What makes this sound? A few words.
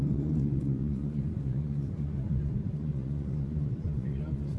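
airliner cabin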